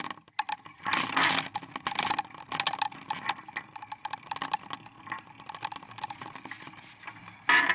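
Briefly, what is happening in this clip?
Mountain bike with a Springer dog-running attachment rolling along pavement, its metal clips and harness hardware rattling and clinking unevenly as the dogs pull alongside.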